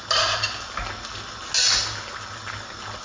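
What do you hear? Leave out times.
Metal spatula stirring greens in a stainless steel wok, scraping and clinking against the pan: a handful of sharp clinks.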